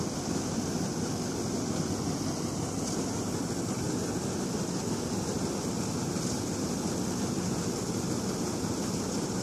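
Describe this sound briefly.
Jaswant combine harvester running while its unloading auger pours threshed paddy into a trolley: a loud, steady mechanical noise mixed with the rush of falling grain.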